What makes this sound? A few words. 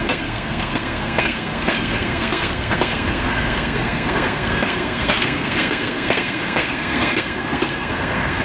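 train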